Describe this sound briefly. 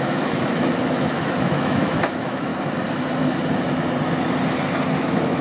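A tracked mobile rock crusher and the excavator feeding it run together: a steady diesel machinery drone with a constant low hum.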